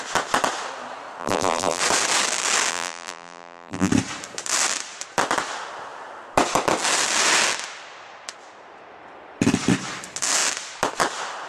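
Consumer firework cakes firing in volleys: every two to three seconds a cluster of sharp launch reports and bangs, each followed by about a second of high crackling hiss from the bursts.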